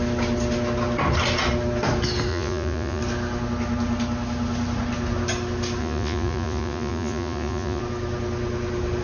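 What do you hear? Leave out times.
Steady electrical hum, with scattered light knocks and clicks over it.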